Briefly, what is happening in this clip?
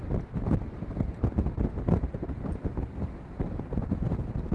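The 1939 Cadillac's flathead V16 under way, its low running noise mixed with heavy, gusty wind buffeting the microphone.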